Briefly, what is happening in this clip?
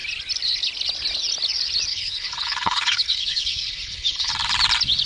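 A dense, steady chorus of high-pitched bird chirping.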